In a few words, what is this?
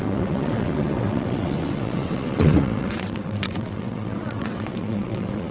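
ambience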